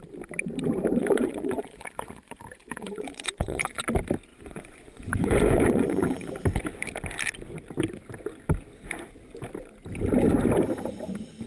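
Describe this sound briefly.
Scuba diver breathing through a regulator, heard underwater.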